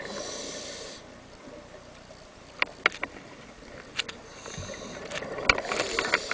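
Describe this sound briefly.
Scuba diver's regulator breathing underwater.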